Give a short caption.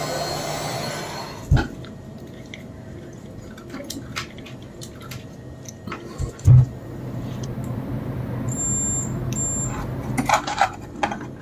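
Clicks and small knocks of metal and plastic parts being handled while assembling an electric motor.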